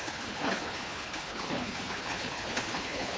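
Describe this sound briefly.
Dog-powered treadmill running fast under a Belgian Malinois: a steady rattling clatter of the belt and rollers, with many small quick knocks from the running.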